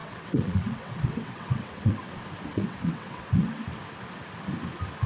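Computer keyboard keystrokes picked up as dull, low knocks, about a dozen at irregular intervals.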